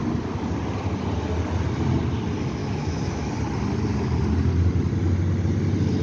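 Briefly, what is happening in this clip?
Road traffic at a roundabout: cars passing close by and an articulated diesel city bus driving around, a steady low engine drone that slowly grows louder.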